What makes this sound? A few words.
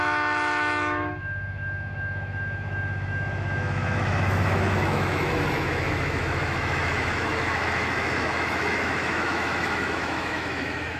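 train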